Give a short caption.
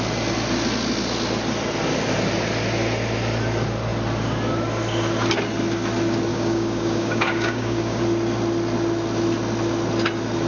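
Mini excavator's Kubota diesel engine running steadily while the hydraulics work the boom and arm, with a few sharp knocks from the machine.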